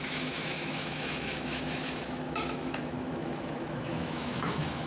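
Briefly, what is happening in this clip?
A plastic-gloved hand crumbling and spreading grated boiled potato into a ceramic baking dish.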